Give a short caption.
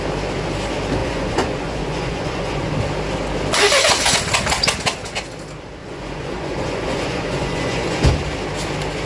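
Turbocharged direct-injection Volvo engine idling steadily during a running compression test on one cylinder.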